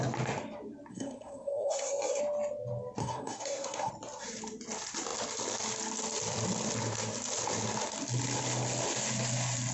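Paper food wrapper and a paperboard food box being handled and unwrapped, crinkling and rustling with many small crackles, denser from about three and a half seconds in.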